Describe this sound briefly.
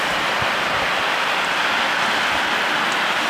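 Steady background hiss with no distinct event, and a couple of faint low thumps.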